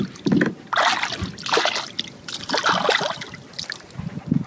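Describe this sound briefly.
A dog scraping and nosing loose sand to bury a chew toy: irregular bursts of gritty scraping and rustling.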